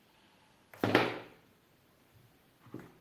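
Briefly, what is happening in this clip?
Gloved hands handling a phone's packaging: a charging cable, paper inserts and cardboard box trays, giving scattered knocks, taps and short rustles.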